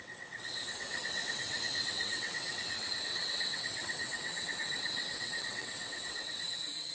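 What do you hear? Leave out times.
Night-time forest insect chorus.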